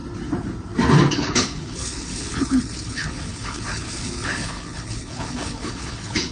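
Food sizzling on a hot griddle, with a short, louder voice-like sound about half a second in.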